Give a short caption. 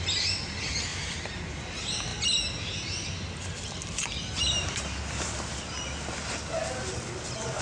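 Outdoor ambience of birds chirping in bursts over a steady low background rumble.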